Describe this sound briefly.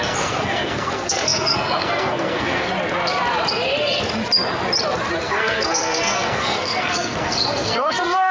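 Basketball game sounds: a ball bouncing on the court amid many overlapping voices of players and spectators calling out and shouting.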